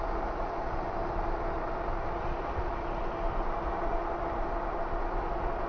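Riding a Lectric e-bike: steady wind rush over the camera microphone and tyre rumble, with a faint steady hum from the bike.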